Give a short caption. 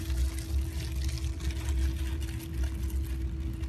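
Irregular rustling and crinkling of plastic food-prep gloves and paper towel as hands handle and wipe a small fish, over a steady low hum.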